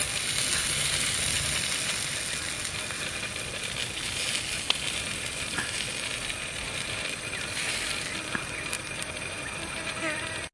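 Outdoor ambience of a steady high buzzing hiss, with a few light ticks of a knife cutting fish on a leaf.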